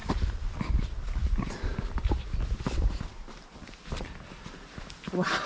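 Footsteps on a paved trail, a steady walking pace of soft footfalls, with a low rumble on the microphone through roughly the first half.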